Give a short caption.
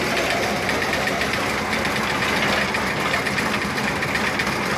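Engine-driven corn sheller running steadily while it shells corn, with a continuous loud machine noise and shelled kernels pouring out of the chute.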